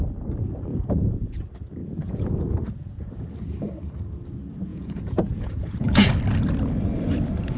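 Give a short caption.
Wind buffeting the microphone over open sea, with water sloshing against a plastic fishing kayak's hull and a few sharp knocks from gear aboard. The noise gusts up and down.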